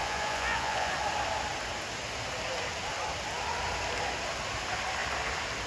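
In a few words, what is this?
voices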